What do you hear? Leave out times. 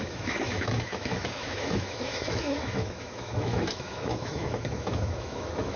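Steady rushing and rumbling of a carpet-cleaning extraction machine's suction, with the ribbed vacuum hose rubbing and knocking as it is pulled in hand over hand.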